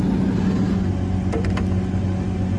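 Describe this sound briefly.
Frigidaire side-by-side refrigerator-freezer running with its freezer door open, a steady low hum. Light clicks and knocks come as a toy figure is handled on the wire shelf.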